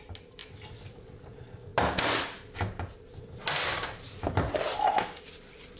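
Metal clinks and knocks from taking apart a 700R4 transmission valve body on a workbench: a retaining roll pin is pulled and set down and the valve body is shifted. Light clicks at first, then two louder clattering knocks about one and a half and three and a half seconds in.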